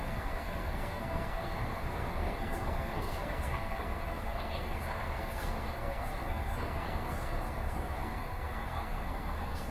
Taoyuan - In the compartment
from Yangmei Station to Fugang Station, Sony PCM D50+ Soundman OKM II
Taoyuan County, Taiwan, 14 August 2013